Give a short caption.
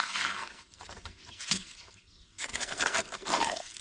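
Irregular rough scraping and rubbing strokes with scattered sharp knocks, under a faint steady hum that comes and goes.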